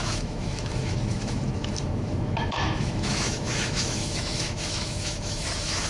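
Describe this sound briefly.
Paper towel rubbing over the metal braking surfaces of a Massey Ferguson 165 brake actuator in repeated wiping strokes, drying off brake cleaner.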